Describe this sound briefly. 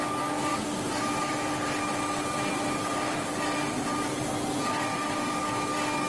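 Multi-spindle four-axis CNC router carving jade under water coolant: the spindles run with a steady whine over a constant cutting and grinding noise.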